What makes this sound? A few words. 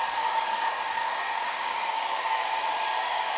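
hair dryer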